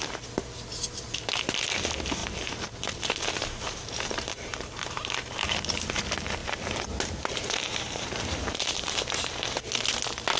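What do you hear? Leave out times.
Soft gym chalk blocks crunching and crumbling as bare hands squeeze and crush them into powder, a dense crackling full of crisp little snaps.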